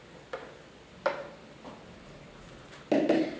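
Light knocks of ceramic bowls and a glass blender jug on a tiled counter as blended pumpkin soup is poured and served. There are three short knocks, then a louder knock near the end that is overlapped by a brief voice.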